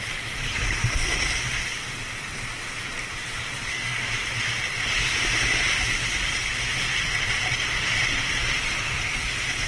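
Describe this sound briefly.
Skis sliding and carving down groomed snow: a continuous swishing scrape over a low rumble, swelling and easing with each turn.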